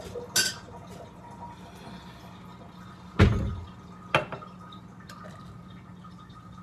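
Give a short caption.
A thick blueberry banana milkshake is poured from a blender cup into a tall glass.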